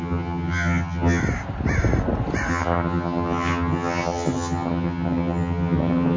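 A bird gives four harsh caws in quick succession, about half a second apart. A steady low hum then sets in and holds, over a low rumble.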